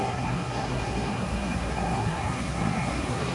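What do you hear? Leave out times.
NJ Transit Arrow III electric multiple-unit train approaching, with a rumble that grows louder.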